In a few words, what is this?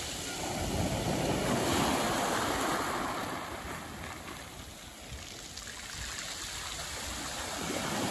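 ocean waves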